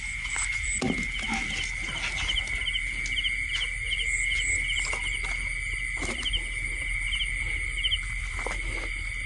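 Night insect chorus: a steady high-pitched drone with quick chirps repeating about three times a second. A single sharp knock comes about a second in, and a few softer knocks or sloshes follow later.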